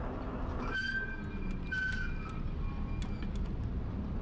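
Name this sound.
e-bike brakes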